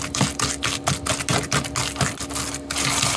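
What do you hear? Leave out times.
Spoon clicking and scraping rapidly against a bowl while a soft tofu and chopped-vegetable filling is stirred, in bursts of fast mixing with short pauses.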